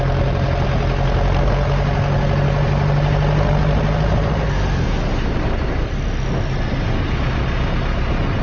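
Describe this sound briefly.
New Holland T5050 tractor's four-cylinder turbodiesel running steadily while driving, heard from beside the exhaust stack.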